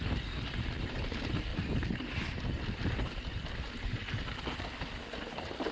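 Wind buffeting the microphone over the rumble and rattle of a mountain bike rolling over a dry dirt trail. There are a couple of short, sharp clicks near the end.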